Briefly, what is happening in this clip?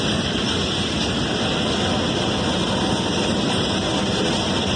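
Freight train cars rolling past, a steady noise of wheels on rail that holds level without a break.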